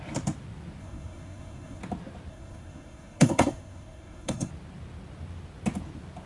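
Scattered key presses on a computer keyboard: single taps and short quick clusters of clicks, a second or more apart, fairly faint.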